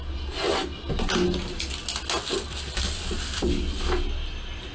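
A cardboard trading-card box being handled and opened by hand: a handful of separate knocks and scrapes about a second apart, over a low steady hum.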